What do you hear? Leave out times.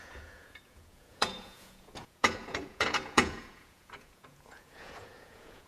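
Steel guardrail post clamp being handled and cranked tight onto a plywood parapet wall: irregular metallic clicks, clanks and knocks in clusters.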